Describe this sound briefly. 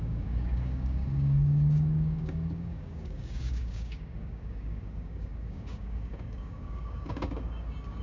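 Road traffic: a motor vehicle's engine running close by.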